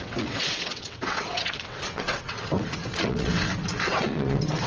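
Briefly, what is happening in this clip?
Irregular clunks and knocks of metal as a coil-spring front strut assembly is worked by hand up into a pickup's wheel well against the suspension parts.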